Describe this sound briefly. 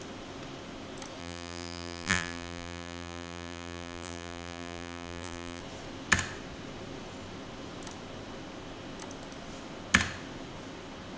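Computer keyboard key presses.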